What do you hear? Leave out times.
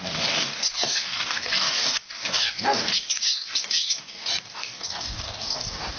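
Large dog splashing in a shallow plastic kiddie pool, its legs stamping and pawing so the water sloshes and slaps in irregular bursts.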